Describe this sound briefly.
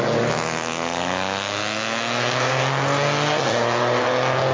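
Rally car engines revving hard through the gears as the cars pass, the pitch climbing and dropping at each shift. First comes a Ford Fiesta Rally4's three-cylinder turbo engine.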